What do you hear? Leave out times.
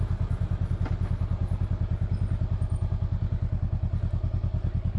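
Honda Rebel 500's parallel-twin engine, heard from the rider's seat while under way.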